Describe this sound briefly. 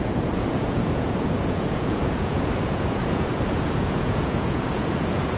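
Waterfall's rushing water: a steady, even noise with no pitch.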